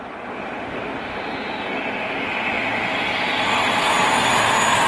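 A train approaching the station, its rushing running noise growing steadily louder.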